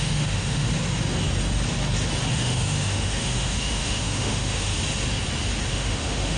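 Steady hiss of the burner heating a flat-top griddle, with a low hum beneath it that holds level throughout.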